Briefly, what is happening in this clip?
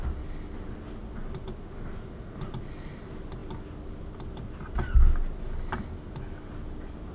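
Irregular clicks of a computer mouse and keyboard.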